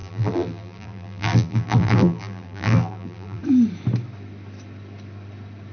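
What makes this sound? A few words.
kitchen utensils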